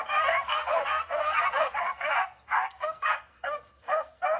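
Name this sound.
beagle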